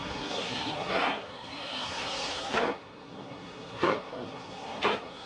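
Steam locomotive starting away out of sight: a hiss of steam fades, then single exhaust chuffs come about a second apart, quickening slightly as it gathers speed.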